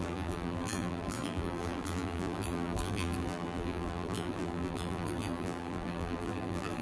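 Spoons and forks clinking and scraping on plates during a meal: scattered light clicks over a steady low background hum.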